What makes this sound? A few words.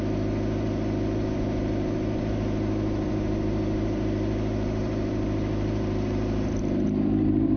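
car engine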